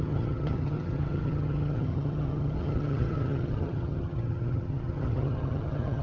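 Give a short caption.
ATV (quad bike) engine running under way, its note rising and falling with the throttle.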